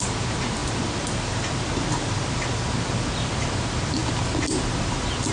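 Brittle old adhesive cracking in faint, scattered clicks as the leatherette is prised off the metal base of a Kodak Retina Reflex camera with a small tool. One click about three-quarters of the way in is louder than the rest.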